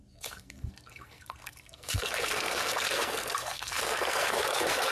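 Water splashing and sloshing in a metal basin as a muddy toy pistol is scrubbed clean by hand. After a few faint drips, the splashing starts about two seconds in and grows louder near the end.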